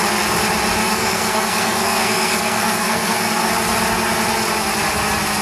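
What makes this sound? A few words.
drone motors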